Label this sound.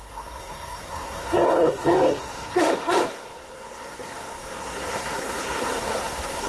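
train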